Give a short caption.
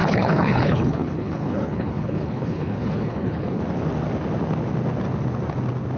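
Gyroplane in flight: steady engine drone under rushing wind on the microphone.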